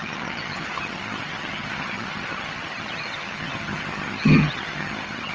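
A man's short, low closed-mouth hum about four and a half seconds in, over steady faint outdoor background noise.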